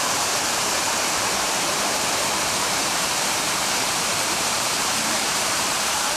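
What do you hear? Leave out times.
Water falling over an artificial rock waterfall: a steady rushing splash.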